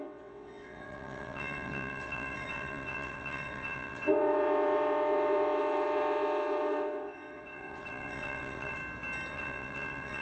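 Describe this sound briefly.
Norfolk Southern GE Dash 9-44CW freight locomotive blowing its multi-chime air horn in long, long, short, long blasts, the pattern sounded for a grade crossing.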